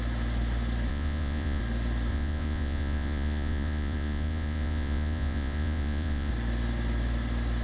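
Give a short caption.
A Cessna TU-206D's turbocharged six-cylinder engine and propeller droning steadily in flight: a loud, constant low hum held at one power setting throughout.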